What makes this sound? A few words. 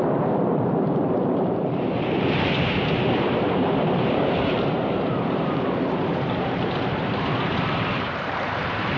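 ocean waves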